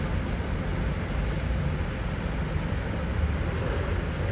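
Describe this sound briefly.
Busy city street traffic: a steady rumble of car, truck and bus engines and tyres on the road below.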